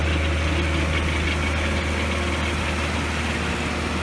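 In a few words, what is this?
sawmill engine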